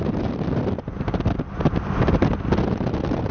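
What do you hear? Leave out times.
Wind rushing and buffeting over the microphone from a moving car, over steady road noise.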